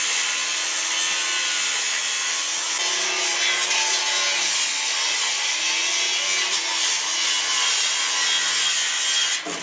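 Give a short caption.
Angle grinder cutting through the square steel tubing of a shipping-crate cage: a steady, loud grinding hiss over the motor's whine.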